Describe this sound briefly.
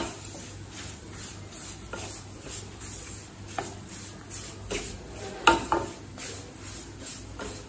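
A spatula scrapes and clacks against a kadai as bread cubes are stirred while roasting in ghee.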